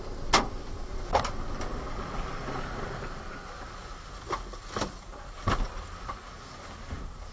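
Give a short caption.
Truck engine running loudly, heard from inside the cab of a truck crane.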